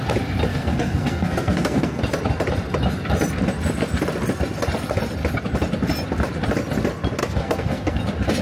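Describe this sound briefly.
Durango and Silverton narrow-gauge steam train hauled by K-28 No. 473 running past, its wheels clattering steadily over the rails.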